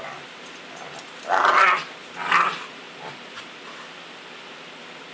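Two dogs play-wrestling, with two short, rough dog vocalizations about one and a half and two and a half seconds in and a few fainter ones around them.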